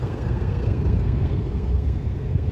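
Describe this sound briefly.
Ferry engines running with a steady low rumble.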